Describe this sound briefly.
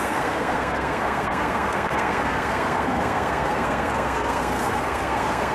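Steady hum of distant traffic, with two sharp clicks.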